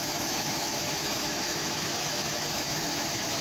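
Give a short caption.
Large vertical bandsaw running steadily as blocks of log are pushed through its blade, giving a loud, even hiss-like whine.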